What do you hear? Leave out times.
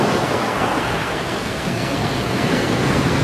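Ocean surf breaking on rocks and washing up the sand.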